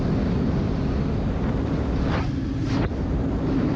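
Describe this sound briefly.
Motorcycle cruising at steady speed, its engine a steady drone under heavy wind noise buffeting the microphone.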